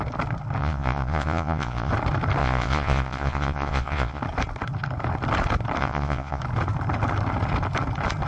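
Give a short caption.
A bicycle riding over a rough dirt single-track trail: the tyres rumble steadily over the ground, the bike and camera mount rattle with constant small clicks, and wind buffets the microphone.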